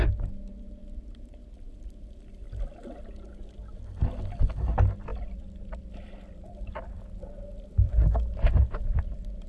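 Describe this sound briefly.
Underwater sound picked up by a submerged camera: a steady low hum with several short muffled thumps and rushes.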